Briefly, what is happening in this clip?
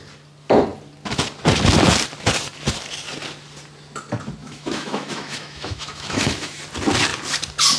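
A cloth wiping down a wet leather barber chair. First come scattered knocks and clicks of things being picked up and set down, with a brief squeak.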